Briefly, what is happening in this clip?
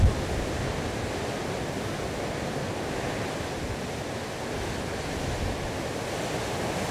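Rough sea breaking on the shore with wind.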